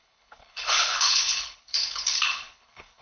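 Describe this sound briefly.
Kitchen handling noise around a stainless steel mixing bowl.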